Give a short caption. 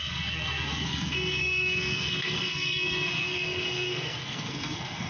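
A motor vehicle engine runs close by with a steady low rumble.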